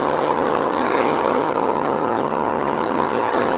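RadMini electric fat-tyre bike riding on pavement: its rear hub motor runs with a steady whine, over the hum of the tyres and wind noise.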